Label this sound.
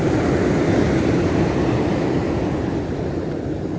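wind and surf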